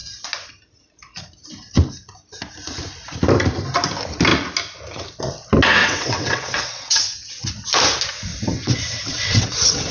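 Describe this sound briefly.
A pug making short, irregular noises, mixed with repeated knocks and scuffling on a tile floor.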